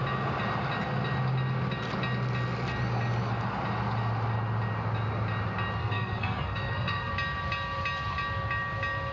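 Union Pacific 3985, a Challenger-type articulated steam locomotive, working a passenger train past at low speed: a steady heavy rumble with steady high thin tones over it, and a regular clicking that comes in during the second half.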